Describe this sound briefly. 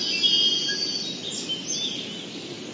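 Nature ambience: birds chirping.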